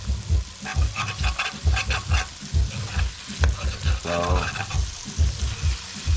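A metal spoon stirring and scraping boiled sweet potato chunks around a stainless steel pan in repeated strokes, while the oil sizzles underneath. The spoon scrapes up the browned, burnt onion and garlic stuck to the pan's bottom.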